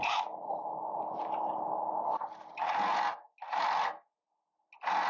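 Cordless impact wrench hammering a large bolt tight on a motorhome's radiator and charge-air-cooler mounting: one run of about three seconds, then three short bursts as the bolt snugs down.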